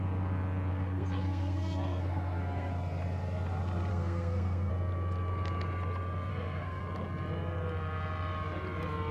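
RC model airplane engine and propeller running steadily in flight, with a buzzing tone whose pitch drifts gently as the plane moves across the sky.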